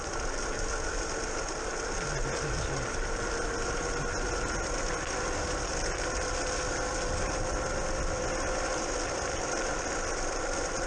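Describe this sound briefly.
Brushless outrunner motor of a modified electric scooter, driven by a VESC controller, giving a steady whine over a low rumble.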